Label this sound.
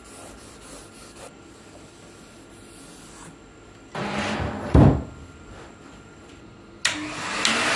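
vacuum pump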